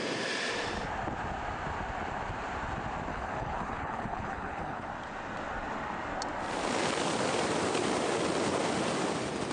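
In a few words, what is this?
motorcycle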